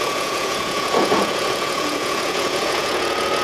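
BMW M54 straight-six idling, with the hiss of aerosol parts cleaner sprayed around its intake and brake booster hose to find a vacuum leak. A steady whine creeps slightly upward in pitch as the idle rises on the cleaner, a sign that air is leaking in there.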